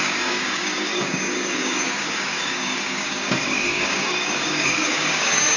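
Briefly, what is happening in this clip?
Dyson cordless stick vacuum running steadily over a hard floor: a rush of air with a steady high motor whine on top.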